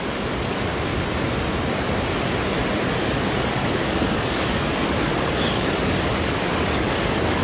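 Steady rush of river water, an even noise that holds without a break.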